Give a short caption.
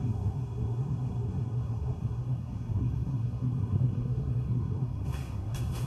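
Steady low rumble.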